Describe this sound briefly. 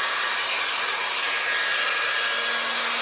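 Hair dryer blowing steadily with a thin whine, drying a wet kitten.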